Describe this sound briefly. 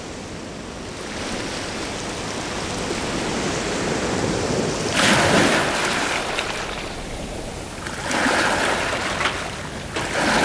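Small waves washing in over rounded stones and pebbles on a shore.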